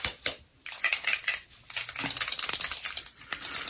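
A bottle of gel nail polish being shaken by hand: a quick run of sharp clicks, about five a second, in the first half second, then fainter, denser clicking.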